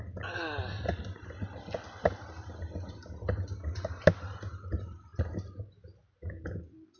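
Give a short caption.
Metal spoons clicking and scraping against a plate and a soup bowl during a meal of rice and fish soup, as a scatter of short sharp clicks.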